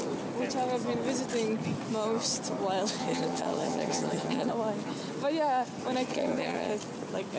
Baltijaam market reflections
conversation history and trajectory of Baltijaam market